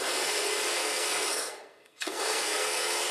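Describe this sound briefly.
Kärcher K2 electric pressure washer running, with a steady motor-pump hum and the hiss of the water jet from the lance on its soft spray setting.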